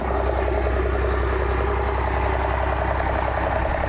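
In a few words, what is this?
diesel engine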